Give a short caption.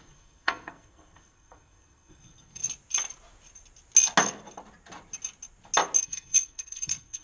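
Irregular metallic clinks and knocks of hand tools and metal fittings being handled, about a dozen sharp strikes at uneven intervals.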